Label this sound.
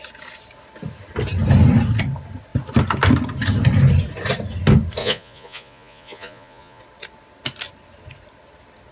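hand rubbing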